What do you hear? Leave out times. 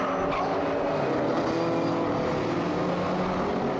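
TVR Griffith race car's V8 engine at full throttle, loud, its pitch climbing through each gear and dropping back at every upshift, over and over.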